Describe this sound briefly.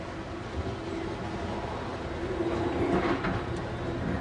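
Amtrak passenger train running, heard from inside the cars: a steady rumble of wheels on rail.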